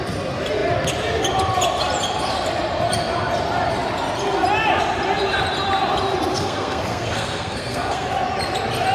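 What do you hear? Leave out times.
A basketball being dribbled and bounced on a hardwood gym court during play, with players and spectators calling out and chattering throughout.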